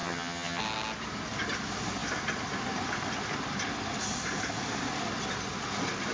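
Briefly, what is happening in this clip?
Heavy diesel engines of several dump trucks and a bulldozer running together, a steady mixed drone of earthmoving machinery.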